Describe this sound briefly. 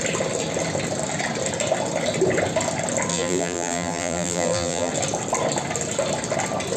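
Water dripping and trickling into water: a dense, steady run of many small drops and splashes with no pauses.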